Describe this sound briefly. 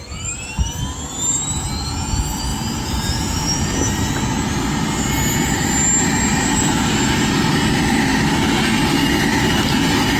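Airbus H145 helicopter starting up: the whine of its twin turboshaft engines builds and the main rotor spins up, the sound growing steadily louder.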